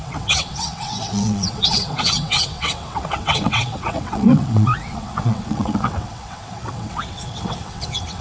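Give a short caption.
Animal squeaks and chirps in bursts of short, quick, high-pitched notes, with a few gaps between the clusters, over a faint steady hum.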